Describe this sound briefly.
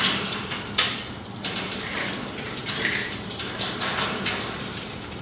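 Irregular light clicks, knocks and rustles of a squirrel monkey climbing about its wire cage.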